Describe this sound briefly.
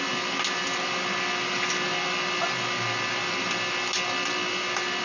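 Paracord being handled and tied, making faint scattered clicks and rustles.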